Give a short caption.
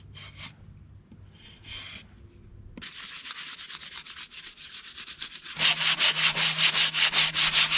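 Drawknife shaving bark and wood off green poplar sticks in a series of irregular scraping pulls.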